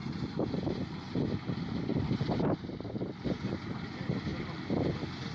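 Deutz-Fahr tractor running steadily while pulling a New Holland BR6090 round baler that is gathering straw, with irregular low gusting thumps over the machine noise, the strongest about two and a half seconds in and again near the end.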